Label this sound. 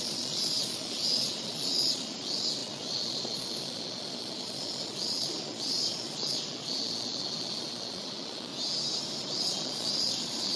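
cicada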